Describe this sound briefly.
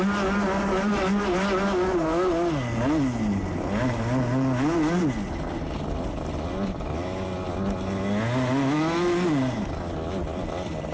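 125cc two-stroke kart engine heard from onboard at racing speed: it holds a high, steady pitch at full throttle on the straights, and its revs drop and climb back up again and again through the corners.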